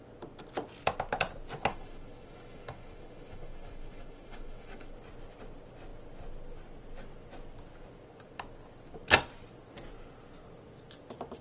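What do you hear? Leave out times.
Small, irregular clicks and taps of tiny screws and RC car parts being handled and fitted together during assembly.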